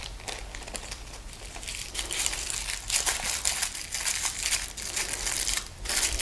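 Small plastic zip-lock bag and tissue-paper wrapping being handled and unwrapped, a faint, irregular crinkling that gets busier and louder near the end.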